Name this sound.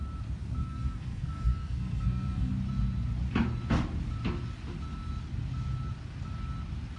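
dump truck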